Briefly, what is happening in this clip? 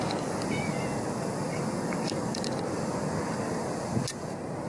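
Steady low rushing outdoor background noise.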